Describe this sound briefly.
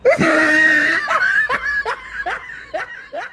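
Laughter.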